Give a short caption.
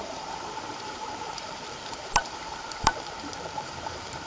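Steady underwater hiss of a reef dive.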